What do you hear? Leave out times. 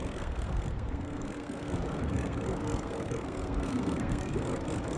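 A boat's outboard motor running with a steady hum, under wind and water noise, while a line-counter reel is cranked to bring in a hooked walleye.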